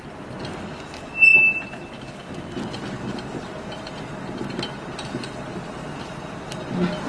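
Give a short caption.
Blackpool Centenary-class tram 646 rolling slowly past, its wheels rumbling on the rails and clicking over the track.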